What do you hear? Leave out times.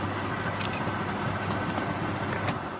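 Beko WMB81341LS washing machine with water rushing through it over a steady low mains hum.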